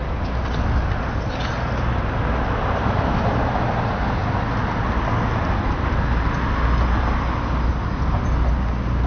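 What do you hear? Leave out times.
City street traffic: vehicle engines running and passing with a steady low rumble.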